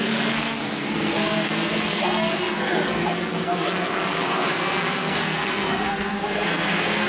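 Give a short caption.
Four-cylinder stock car engines racing in a pack around a short oval, running hard, with their pitch rising and falling as the cars pass and work through the corners.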